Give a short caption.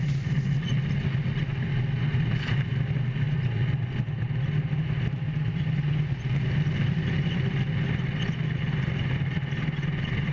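Drift kart's small engine running hard at a steady pitch, heard close up from onboard.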